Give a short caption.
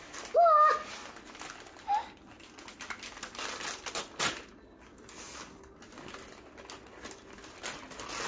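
Brown paper takeaway bag rustling and crinkling in irregular crackles as it is opened and rummaged through by hand.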